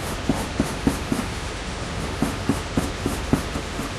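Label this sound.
pencil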